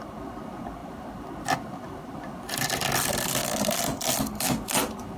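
Clear plastic protective film being peeled off the analyzer's plastic lid: a crackling rip that starts about two and a half seconds in, lasts about two seconds and ends in a few sharp snaps. A single light click comes a little before it.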